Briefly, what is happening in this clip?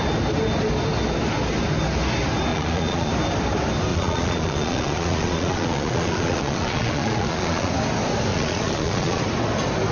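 Steady background noise of a busy indoor shopping mall, with indistinct voices under a constant hum.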